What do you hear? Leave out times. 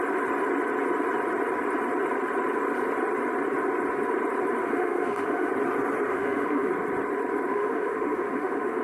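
Several fidget spinners whirring together on a tabletop, their bearings giving a steady hum that slowly fades as the spinners lose speed.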